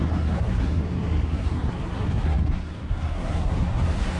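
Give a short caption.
A boat's motor running underway across choppy water, with wind buffeting the microphone.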